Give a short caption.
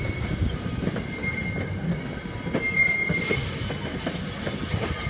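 NJ Transit passenger train rolling along the yard's curved track, its wheels squealing over a low rumble.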